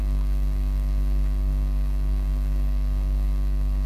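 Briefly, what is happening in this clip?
Steady electrical mains hum in the recording: a strong low drone with a stack of fainter, higher steady tones above it and a light hiss underneath.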